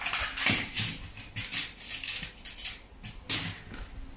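Fishing line and small terminal tackle being handled in the fingers while a rig is made up: soft rustles and small clicks in irregular short bursts.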